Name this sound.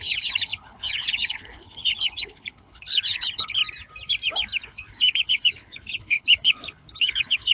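chicks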